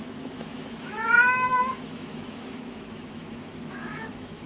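A domestic cat meowing: one meow tails off right at the start, a clear longer meow rising slightly in pitch comes about a second in, and a short faint one follows about three and a half seconds in.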